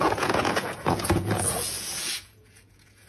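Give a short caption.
Slime and balloon rubber being worked by hand.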